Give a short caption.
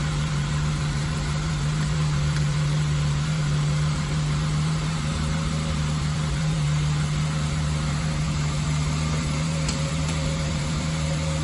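1972 Triumph TR6's straight-six engine starting from cold.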